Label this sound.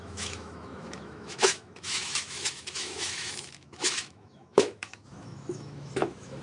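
corn kernels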